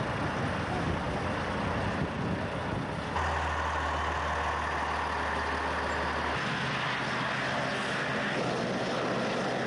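Heavy tanker trucks driving past close by, a loud steady rush of engine and tyre noise with a low hum rising under it for a few seconds. About nine and a half seconds in, it cuts off abruptly to quiet outdoor background.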